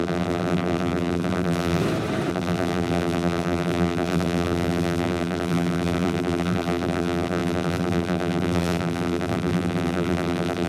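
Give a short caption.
Boeing 777-300ER's GE90-115B turbofan engines at takeoff thrust, heard inside the cabin over the wing during lift-off and initial climb.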